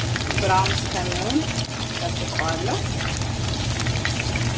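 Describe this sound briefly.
Chopped food sizzling as it fries in a nonstick frying pan while it is stirred with a silicone spatula.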